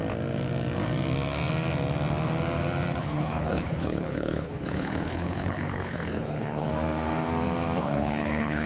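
400cc racing quad engines revving hard on a dirt track, the pitch rising and falling as the riders accelerate and back off through the turns, with a steady climb in pitch near the end.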